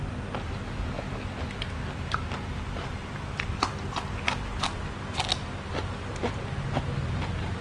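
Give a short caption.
A person chewing and biting raw food: crisp crunches of fresh vegetables such as a spring onion stalk, mixed with wet mouth clicks.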